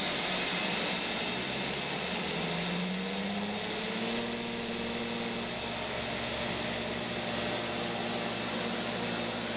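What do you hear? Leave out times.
Neato robotic vacuum cleaner running in spot-clean mode, its suction fan and brush whirring steadily as it drives over a rug.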